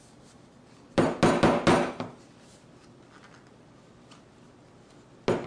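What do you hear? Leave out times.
Knocks and clatter of a Ninja personal blender's stainless steel cup as it is taken off the motor base and handled on the counter.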